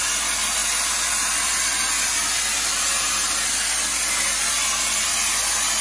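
CO2-driven EZ-Pro texture spray gun hissing steadily as compressed carbon dioxide blows drywall texture out of its bag through the nozzle.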